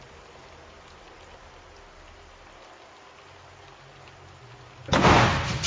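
A faint, steady hiss like light rain. Near the end comes a sudden loud, noisy crash that lasts about a second.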